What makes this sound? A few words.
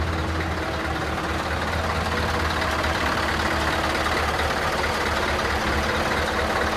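truck engine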